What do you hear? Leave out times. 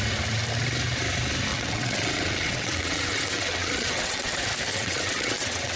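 Dirt bike engine running steadily at low speed while the bike rides over a rocky trail, a continuous low rumble with a rushing noise on top.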